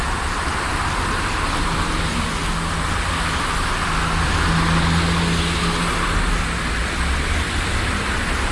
cologne, stadtgarten, soundmap Eingang Tor - cologne, stadtgarten, soundmap - eingang tor
stereofeldaufnahmen im september 07 mittags
project: klang raum garten/ sound in public spaces - in & outdoor nearfield recordings
stadtgarten park, eingang tor, 22 April 2008, 13:00